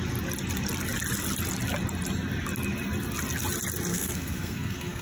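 River water sloshing and trickling as a large flathead catfish swims off from the shallows, over a steady low rumble.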